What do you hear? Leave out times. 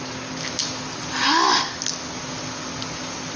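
Crab legs being eaten: scattered sharp clicks and cracks of shell and utensils against dishes.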